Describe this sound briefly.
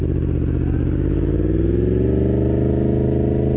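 Yamaha MT-10's crossplane inline-four running through an SC Project aftermarket exhaust, pulling away and accelerating hard. The revs sweep up in pitch through several upshifts.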